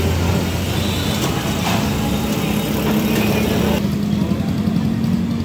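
A steady low hum over general street noise.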